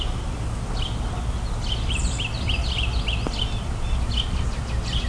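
Small birds chirping and trilling over a steady low background rumble, with a quick run of short chirps about two seconds in.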